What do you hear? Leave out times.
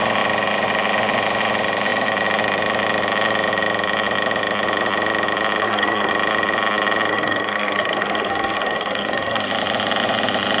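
Small nitro (glow-fuel) engine of a 1/8-scale RC off-road buggy idling steadily after being restarted, with no revving.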